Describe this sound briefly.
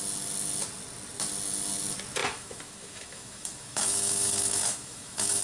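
Speakers driven by a TPA3116D2 class-D amplifier module giving a steady buzz, broken by several loud bursts of fizzing hiss and a few sharp pops, as the amplifier's ground is clipped to mains ground. This is ground and noise trouble, which the owner puts down to the whole amplifier being unstable.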